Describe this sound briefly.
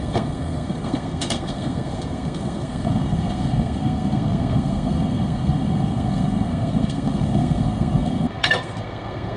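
Metal tongs clicking on the wood stove's steel cooktop over a low steady rumble, which stops abruptly.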